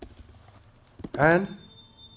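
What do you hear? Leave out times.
Typing on a computer keyboard: an uneven run of key clicks.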